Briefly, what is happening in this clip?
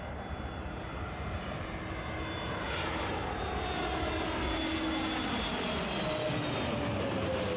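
Airbus A320neo-family jet airliner on final approach with gear down, passing low overhead.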